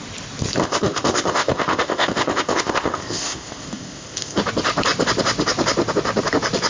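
A scratch-off lottery ticket being scratched in two bursts of rapid strokes, about ten a second, each lasting two to three seconds, with a single sharp click near the end.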